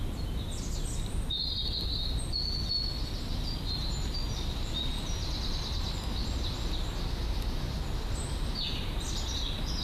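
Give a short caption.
Small songbirds singing faintly, with repeated short phrases and fast trills, over a steady low rumble and hiss.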